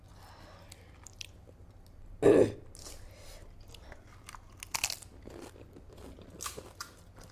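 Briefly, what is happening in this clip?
Crisp pani puri (golgappa) shells crunching as they are cracked open and bitten and chewed, in many scattered sharp crackles.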